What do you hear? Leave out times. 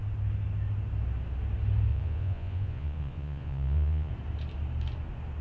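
A motor vehicle passing.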